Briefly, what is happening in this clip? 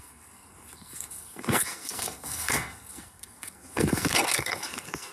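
Sliding patio door knocking and rattling in its frame and track as it is worked by hand.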